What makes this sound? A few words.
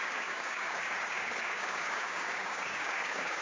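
applause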